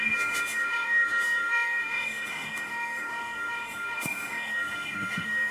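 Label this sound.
crossing bell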